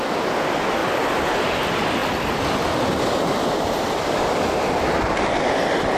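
Steady wash of surf breaking on a beach, with wind rumbling on the microphone. The sound drops out for an instant near the end.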